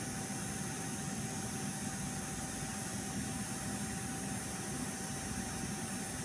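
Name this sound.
fan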